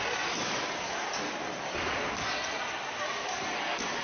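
Spectators' voices chattering in a gym, with a dull thump about half a second in and another about two seconds in.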